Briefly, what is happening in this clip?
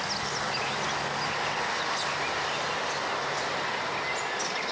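Eurasian skylark singing at a distance.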